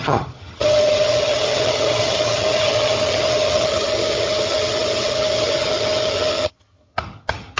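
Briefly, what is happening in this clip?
A few knocks and clatter.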